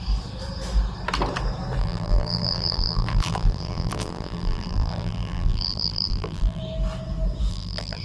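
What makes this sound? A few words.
cricket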